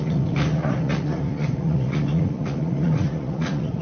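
Plastic spoons and forks lightly scraping and clicking against plastic food trays, in small irregular clicks, over a steady low hum.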